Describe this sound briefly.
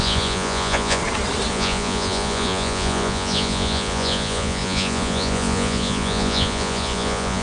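Honeybees buzzing at a Warré hive entrance as foragers fly in and out, with many short high chirps scattered through it and a couple of light knocks.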